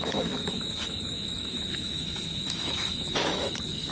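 Small Cock Brand skyrocket lifting off with a short rushing whoosh about three and a half seconds in, followed by a sharp crack just before the end. Crickets trill steadily in the background throughout.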